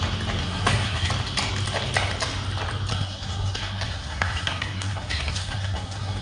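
Himalayan marmot chewing a piece of jackfruit: quick, irregular clicks and smacks of its teeth and mouth, over a low steady hum.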